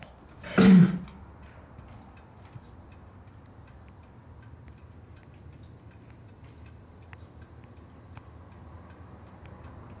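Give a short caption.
A clock ticking faintly in a quiet room.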